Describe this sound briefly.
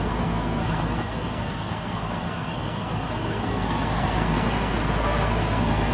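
Steady low diesel engine rumble, of the kind a fire engine makes idling at a crash scene.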